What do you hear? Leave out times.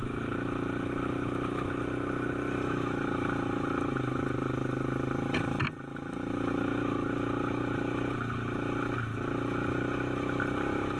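Dirt bike engine running under way, heard from the rider's helmet, its pitch rising and falling with the throttle. Four sharp knocks cut in.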